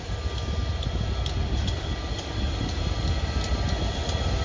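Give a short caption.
Class 67 diesel locomotive passing close by with a train of coaches.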